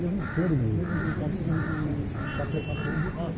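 A bird calling six times in an even series, about one and a half calls a second, over low background voices.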